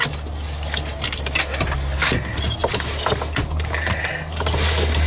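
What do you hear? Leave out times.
Irregular small metal clicks and taps as a battery's positive terminal hardware and a small metal plate on the terminal block are worked loose by hand, over a steady low hum.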